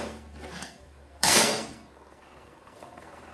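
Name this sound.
hand tools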